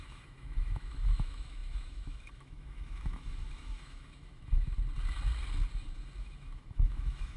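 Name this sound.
skiing wind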